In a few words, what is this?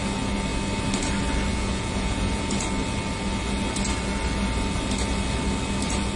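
mains hum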